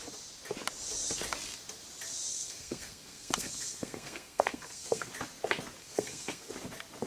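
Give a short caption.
Footsteps on a concrete floor.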